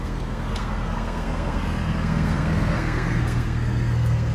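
A motor vehicle's engine running steadily, growing louder about two and a half seconds in.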